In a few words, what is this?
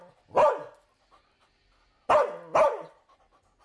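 dog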